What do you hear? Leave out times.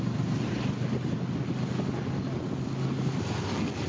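A vehicle's engine runs with a steady low hum while driving through heavy rain, under a dense hiss of rain and wet road with wind on the microphone.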